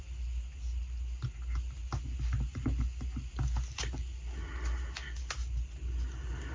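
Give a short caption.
Paper stickers being handled: an ice cream cone sticker peeled off its sheet and pressed onto a planner page, heard as faint rustles and scattered light clicks over a low steady hum.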